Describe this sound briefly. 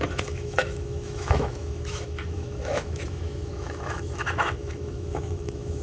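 A cat rubbing and shifting inside a cardboard box, making irregular scratches and scrapes on the cardboard.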